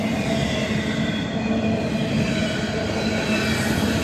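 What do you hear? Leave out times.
Autorack freight cars of a Union Pacific manifest train rolling past close by: a steady rumble and clatter of steel wheels on the rails, with steady squealing tones from the wheels.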